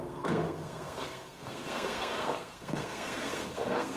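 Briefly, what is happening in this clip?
Metal fuel tank of a Corona kerosene heater being handled and set down on the heater.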